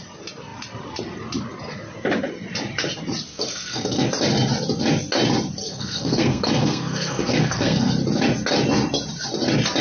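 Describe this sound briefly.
A metal ladle scraping and clanking against a steel wok in irregular quick strokes while stir-frying, over a steady hiss from the high gas flame and frying.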